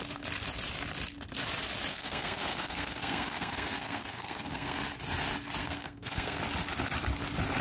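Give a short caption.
Paper and plastic packaging crinkling and rustling as it is handled, with irregular sharp crackles.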